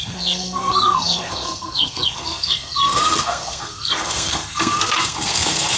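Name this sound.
birds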